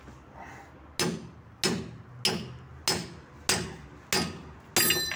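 Hammer striking steel on a KamAZ truck's driveline at the middle axle: eight sharp blows in an even rhythm, about one every two thirds of a second, each ringing briefly. The next-to-last blow rings clearly and the last is duller and heavier.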